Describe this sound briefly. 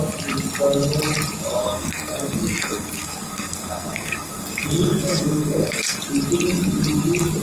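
Hands squelching and kneading chunks of boiled jackfruit and potato in a wet yogurt-and-spice marinade in a steel bowl, with two sharp clicks against the bowl.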